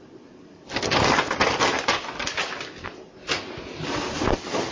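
Protective plastic wrapping on a flat-screen TV rustling and crinkling in bursts, starting about a second in, as the set is pulled out of it, with one sharp knock about four and a half seconds in.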